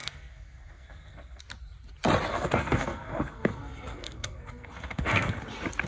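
Cellophane wrap on a cardboard product box crinkling and rustling as the box is handled and the wrap's tear strip is pulled. The rustling starts suddenly a little over one and a half seconds in, after a quiet start.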